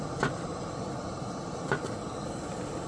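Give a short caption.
Kitchen knife chopping vegetables on a wooden cutting board.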